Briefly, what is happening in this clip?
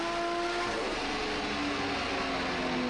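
Nissan R34 Skyline GTT's turbocharged RB25DET straight-six, fitted with a screamer pipe, running on a chassis dyno: revs fall away.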